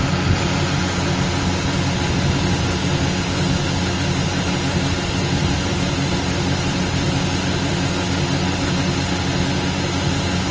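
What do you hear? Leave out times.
A John Deere combine's diesel engine runs steadily with the unloading auger engaged, augering shelled corn out of the grain tank and into a steel grain-truck box.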